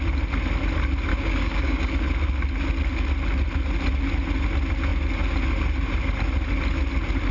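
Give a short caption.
Open-frame ultralight aircraft in flight: a loud, steady, unchanging drone with wind rushing over the airframe and camera.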